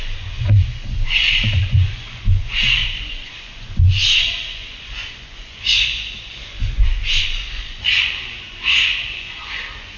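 A man hauling a heavy rope hand over hand, breathing out in short, sharp hisses with each pull, about once every second or so, with dull thumps in between.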